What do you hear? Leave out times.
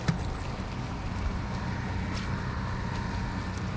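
Steady low hum of a small fishing boat, with wind and water noise and a few faint clicks.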